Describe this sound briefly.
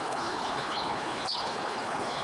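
Eurasian tree sparrows chirping.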